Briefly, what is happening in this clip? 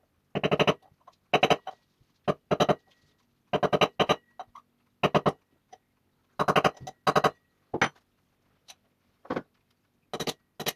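Hammer striking a long steel bar held on a new wheel bearing, tapping the bearing into a Suzuki GS500 rear wheel hub.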